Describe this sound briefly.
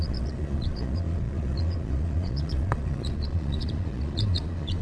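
Domestic chicken chick peeping.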